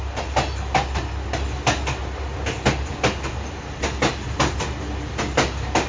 Al Bab Al Gadid WA Mansha, Qism Moharram Bek, Alexandria Governorate, Égypte - Départ intérieur train